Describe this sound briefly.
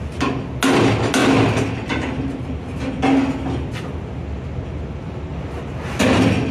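Hand hammer striking the steel ash pan hardware of a steam locomotive, metal on metal, knocking the fittings loose so the ash pan can be dropped.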